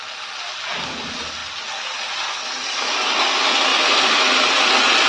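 Water poured from a steel bowl into a hot kadhai of sautéed peas and fenugreek, splashing and hissing as it meets the oil; the sound grows louder about two and a half seconds in and then holds steady.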